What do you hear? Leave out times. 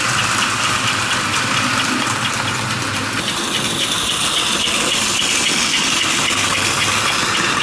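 Fleischmann HO tinplate model train running on metal track: a steady electric motor hum with a fast, rattling clicking of wheels on the tinplate rails.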